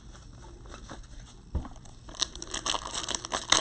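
Foil Panini Prizm basketball card pack crinkling and being torn open by gloved hands, starting a little past halfway, with a few sharp crackles near the end.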